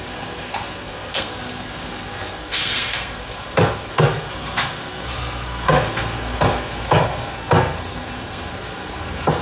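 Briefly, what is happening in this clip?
About a dozen sharp knocks and clinks, several in quick pairs, as ceramic cups and barista tools are handled and set down on an espresso machine and counter, over a low steady machine hum.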